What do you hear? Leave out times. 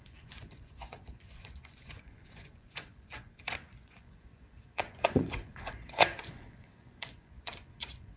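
Small clicks, taps and scrapes of a thin pry tool working the video-cable connectors loose on a Dell laptop's motherboard.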